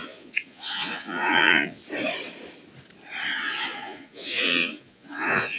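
A woman breathing hard from exertion: a quick run of about half a dozen audible inhales and exhales.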